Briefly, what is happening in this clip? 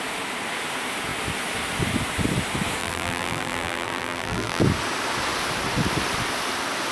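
Staubbach Falls' spray and heavy rain coming down together as a steady rushing hiss.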